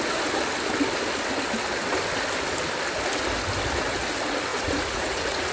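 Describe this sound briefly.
Rain-swollen stream water rushing steadily through a beaver dam.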